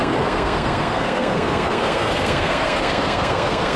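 Surf breaking and washing over jetty rocks, a steady rushing wash of water, with wind buffeting the microphone.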